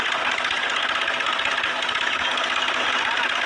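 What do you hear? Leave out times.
A small motor running steadily with a fast, even rattle, typical of the toy tractor's battery gear motor.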